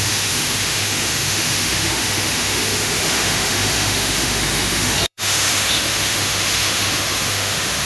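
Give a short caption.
Heavy monsoon rain falling in a steady, even rush.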